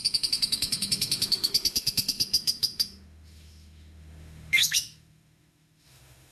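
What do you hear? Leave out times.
Lovebird ngekek.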